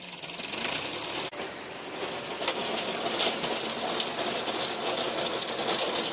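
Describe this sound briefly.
Massey Ferguson 275 tractor's four-cylinder diesel running under load, driving a rear PTO Agrator mulcher through tall grass: a steady, dense mechanical drone.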